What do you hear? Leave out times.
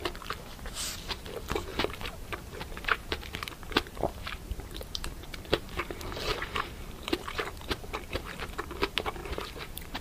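Close-miked chewing and wet mouth sounds of a person eating sukiyaki and rice: quiet.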